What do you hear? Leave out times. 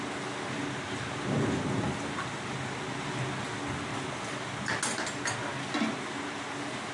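Heavy rain pouring down steadily, with a few sharp clinks of a ladle against a steel cooking pot.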